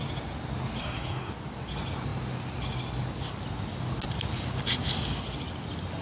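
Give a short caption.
Insects trilling in a steady, high, continuous drone.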